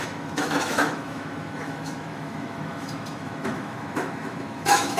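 Commercial kitchen background: a steady low hum of kitchen equipment under scattered clicks and clatter of handling, with a louder brief clatter about four and a half seconds in.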